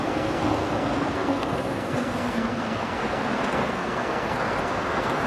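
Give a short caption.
Steady, loud mechanical rumble of metro-station escalators running.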